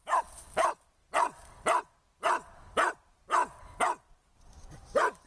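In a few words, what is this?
dog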